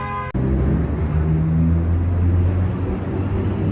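A brief pitched tone cuts off abruptly about half a second in. It gives way to the steady rumble and low hum of a streetcar running, heard from on board.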